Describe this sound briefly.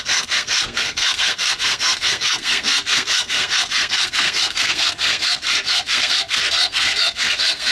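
Hand wood saw cutting through an old wooden axe handle just below the head, the handle clamped in a vise.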